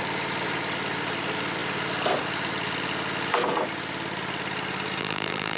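Wood-Mizer portable sawmill's engine idling steadily, with two short knocks about two and three and a half seconds in as a sawn board is handled on the mill bed.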